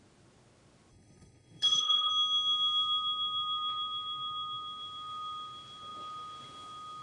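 A meditation bell struck once, ringing out with a pulsing waver and slowly fading over several seconds, marking the end of the sitting period. A brief rustle comes near the end.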